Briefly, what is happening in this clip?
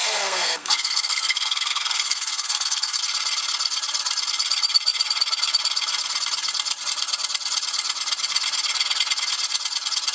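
Angle grinder running steadily while a steel awl blank is ground against its wheel, a constant motor whine under a harsh rasping of metal.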